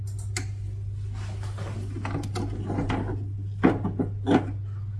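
Portafilter being twisted out of the Karaca Coffee Art 1101 espresso machine's group head and handled: light clicks and scraping, then two knocks a little over three and a half seconds in, over a steady low hum.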